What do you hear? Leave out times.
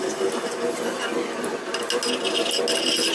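Spatula stirring and scraping hot melting ghee in a nonstick kadhai, with a light sizzle.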